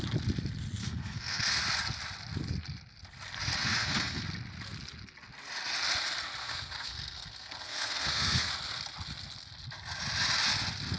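Railway ballast stones being scraped and drawn in by hand with a modified phawra (spade-hoe), a stroke of shifting stone about every two seconds, six times.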